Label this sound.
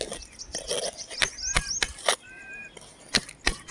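rooster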